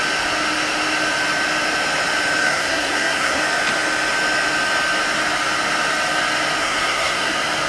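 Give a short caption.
Craft embossing heat gun running steadily, a blowing whir with a steady high whine, as it melts white embossing powder on vellum.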